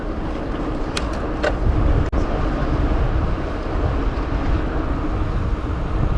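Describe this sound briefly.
Riding noise of an e-bike on a paved path heard on an action camera.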